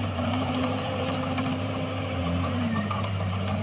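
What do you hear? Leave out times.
Komatsu D61EX bulldozer's diesel engine running steadily.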